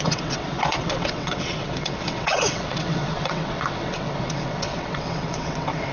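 Small plastic parts of a camera mount clicking and knocking together as they are handled and fitted by hand, in irregular light clicks with one sharper snap about two seconds in.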